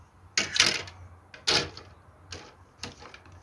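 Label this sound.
plastic parts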